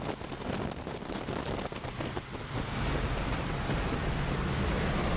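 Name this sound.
road noise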